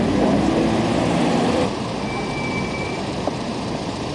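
Town-street traffic noise picked up by a camcorder microphone. The first couple of seconds are louder and carry a faint voice. After a sudden cut, a steadier, quieter traffic hum continues.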